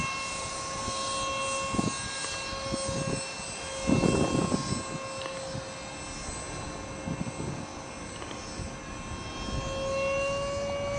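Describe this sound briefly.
Radio-controlled model jet in flight.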